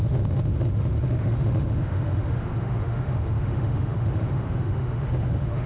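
A steady low rumble on the webcam microphone, even in loudness throughout.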